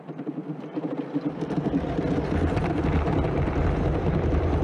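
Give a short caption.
A Gauge 1 model train of long bogie coaches rolling past close by: a steady rumble of wheels on the track.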